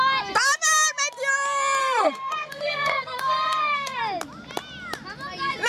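Children's voices shouting and calling out excitedly, with several long, high-pitched drawn-out calls that fall in pitch at the end.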